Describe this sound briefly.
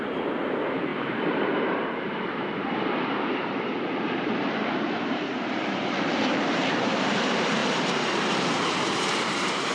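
Airbus A400M's four TP400 turboprops with eight-bladed propellers passing low overhead in a flying display.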